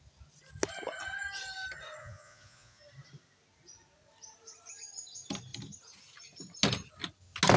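A rooster crows once about half a second in, its call dropping at the end, with small birds chirping later. Near the end come two loud, close breaths into the microphone from a man out of breath after hauling heavy wood.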